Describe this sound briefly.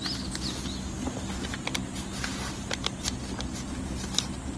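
Paper drawings and the plastic sleeves of a display folder rustling and crinkling as they are handled and turned, with irregular small clicks and taps, over a steady low hum.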